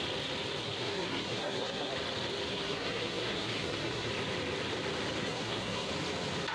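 Sliced onions sizzling as they are tipped into hot oil in a large steel cooking pot. The sizzle is a loud, steady hiss.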